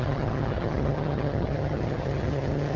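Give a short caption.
Steady rush of wind on the microphone and road noise from a vehicle travelling at speed, without letup.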